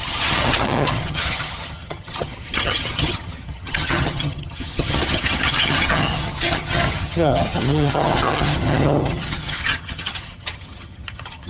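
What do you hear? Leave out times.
Discarded goods being rummaged through in a dumpster: hard objects knocking, clattering and clinking against one another in irregular bursts as they are shifted and handled.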